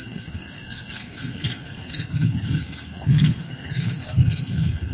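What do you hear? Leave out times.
Crickets chirping in a steady night chorus.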